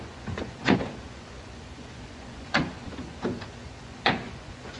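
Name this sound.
footsteps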